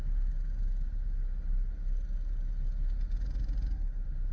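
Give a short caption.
80cc racing kart engine running steadily at race pace, heard on board, under a heavy low rumble with faint intermittent clatter.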